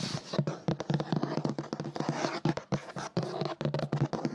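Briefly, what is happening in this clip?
White paperboard laptop box being opened.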